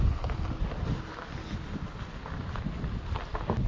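Wind buffeting the camera microphone, an uneven low rumble, with a few faint ticks of movement.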